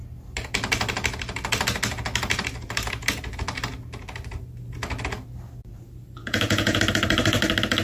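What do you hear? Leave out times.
Laptop space bar on a Lenovo ThinkPad tapped over and over, a fast run of soft clicks.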